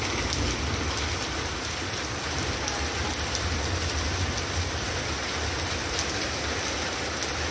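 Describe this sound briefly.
A hail storm: hail and rain falling steadily, many small ticks over an even rush, with a low rumble underneath.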